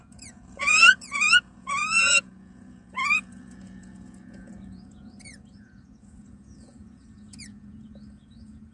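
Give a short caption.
Common mynas calling at the nest.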